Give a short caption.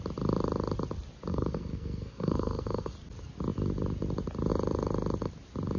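Domestic cat purring steadily.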